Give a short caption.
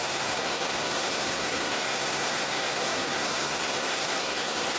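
Electric drill driving a homemade 18 cm disc sander, running steadily while plywood is sanded against the disc. The motor's pitch dips and recovers several times as the wood is pressed on and eased off.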